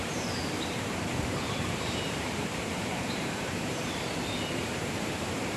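Steady low outdoor background noise, with a few faint, short, high bird chirps scattered through it.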